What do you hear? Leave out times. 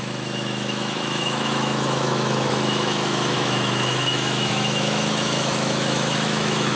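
Great Dane Super Surfer stand-on mower's engine running while the mower is driven on its first test after a new hydraulic wheel motor was fitted.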